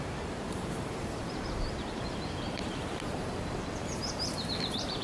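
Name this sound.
songbird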